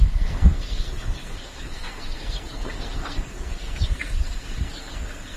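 Small birds chirping: many short, high chirps scattered throughout. Low rumbling thumps near the start.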